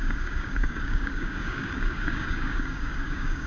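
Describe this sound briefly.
Skis sliding and scraping over packed snow on a downhill run, with wind rumbling across the microphone.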